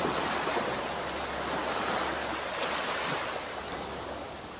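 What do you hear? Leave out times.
Ocean surf breaking and washing up a sandy beach: a steady rushing hiss that swells and ebbs with each wave.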